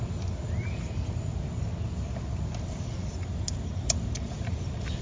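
A few sharp isolated clicks from a socket ratchet being worked on the ignition coil's mounting screws, over a low steady rumble. Two faint short rising chirps, one near the start and one near the end.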